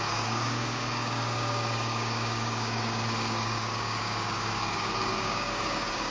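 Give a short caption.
Diesel engine of a Mercedes-Benz 2423 concrete mixer truck running steadily at idle.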